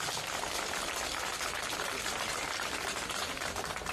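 A crowd applauding: many hands clapping in a steady, dense patter.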